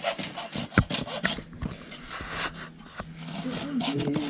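Hacksaw blade sawing a thin bamboo cane in quick, uneven strokes, with a sharp knock about a second in.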